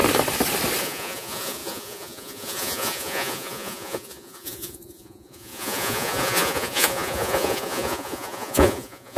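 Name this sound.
knocking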